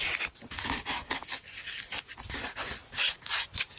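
Close-up handling of wide washi/PET tape and journal paper: a run of irregular short rustles, rubs and taps as stickers are pressed down and tape is peeled and trimmed with a craft knife.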